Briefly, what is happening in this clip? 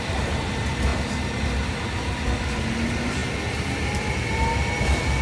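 Sapporo tram 8510-series car's Mitsubishi IGBT VVVF inverter and traction motors whining as the tram pulls away, several tones rising in pitch over the rumble of wheels on rail, heard inside the car.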